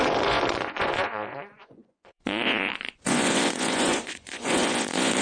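Three farting sounds in a row, each with a wobbling, buzzing pitch: the first trails off over about two seconds, a short sharp one follows, then a longer one.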